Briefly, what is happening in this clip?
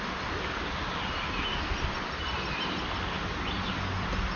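Steady outdoor background hiss with faint, scattered bird chirps.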